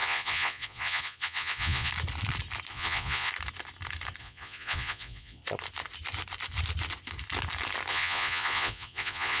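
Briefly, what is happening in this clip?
Plastic seasoning sachet crinkling and rustling as it is squeezed, worked open and shaken by hand, with a few low rumbles underneath.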